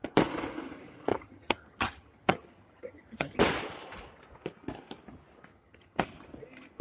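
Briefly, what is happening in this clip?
Fireworks and firecrackers going off: irregular sharp bangs of varying loudness, each trailing a short echo.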